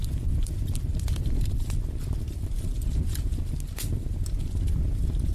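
Wood fire crackling in a fireplace: scattered sharp pops and snaps over a steady low rumble, with one louder snap about three and a half seconds in.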